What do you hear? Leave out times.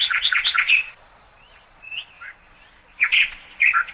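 Songbird singing.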